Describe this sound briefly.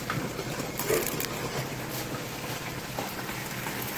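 Water starting to gush through a hose into a sluice tub as a gate valve is opened, with a few sharp metallic clicks from battery clamps being clipped on, over a steady low hum.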